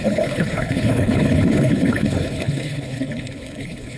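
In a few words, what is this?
scuba bubbles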